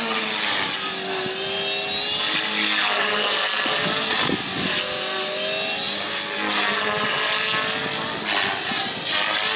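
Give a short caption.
450-size electric RC helicopter flying overhead: a steady motor and rotor whine that slowly rises and falls in pitch as it manoeuvres.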